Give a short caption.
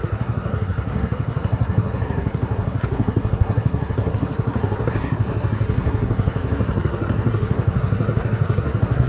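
Honda SES 125 Dylan scooter's single-cylinder four-stroke engine idling steadily on its stand.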